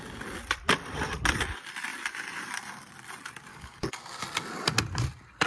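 Skateboard wheels rolling on asphalt, with several sharp clacks from the board.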